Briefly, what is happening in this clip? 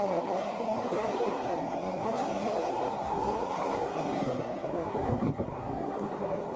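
GWR Castle-class four-cylinder steam locomotive working hard as it approaches, growing louder.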